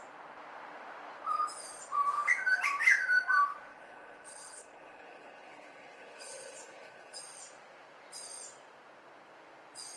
Butcher Bird In Suburbia
bird, field-recording, Australia